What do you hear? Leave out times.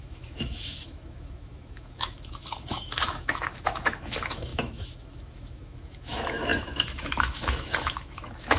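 A Samoyed chewing and biting raw meat, wet chews and sharp crunching bites coming in bursts with a few short quieter pauses.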